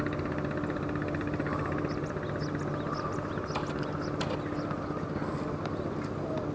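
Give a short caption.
Steady engine hum, like a motor running at idle, with a few faint clicks and short high chirps over it.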